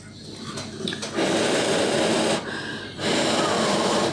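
A person blowing two long puffs of breath onto freshly applied hot glue to cool it so the joint sets, each puff about a second long, with a short pause between them.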